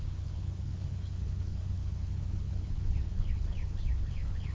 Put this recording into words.
Sitting on a bench on the, "red" nature trail...an airplane joins the animal sounds...